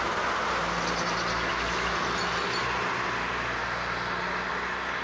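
Train rolling along the track and slowly fading away, a steady rushing noise with faint ticking about a half to two and a half seconds in.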